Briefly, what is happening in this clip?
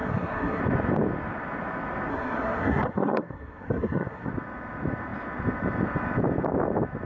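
Camera microphone buffeted by light rain and wind, giving an uneven rumble and thudding over a steady hum.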